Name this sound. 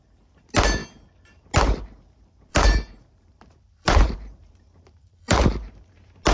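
pistol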